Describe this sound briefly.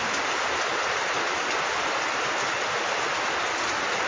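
Steady rain falling, with a few short low rumbles.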